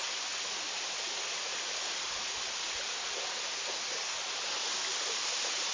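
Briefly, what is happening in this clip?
Partly frozen waterfall: thin streams of water falling down an ice-hung cliff make a steady rushing hiss with little low rumble.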